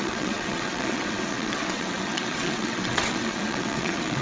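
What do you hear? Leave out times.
High-frequency PVC welding machine humming steadily.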